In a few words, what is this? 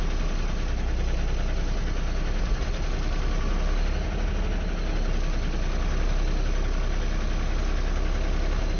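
diesel engine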